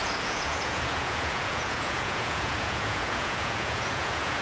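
Steady outdoor background hiss in a spring woodland, with a faint high bird chirp at the very start.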